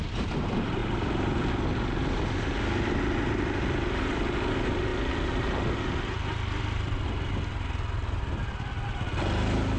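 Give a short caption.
Honda Super Cub C125's single-cylinder four-stroke engine and exhaust running steadily as the bike rides along.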